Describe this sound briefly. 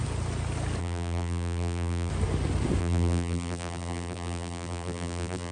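A small engine running steadily under a broad rushing noise.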